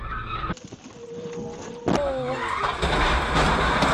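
Road crash caught on a car's dashcam. About two seconds in there is a sudden loud collision with a short squeal that slides down in pitch, followed by about two seconds of loud noise from the impact.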